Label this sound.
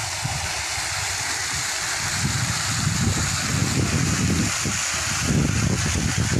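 water jet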